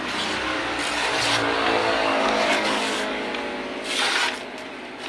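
A sharp kitchen cleaver slicing through sheets of printed paper, with short papery swishes about a second and a half and about four seconds in, over a steady motor hum.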